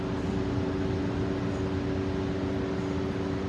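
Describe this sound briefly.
Steady room tone: a low, even hum with two steady tones and a faint hiss beneath, with no distinct events.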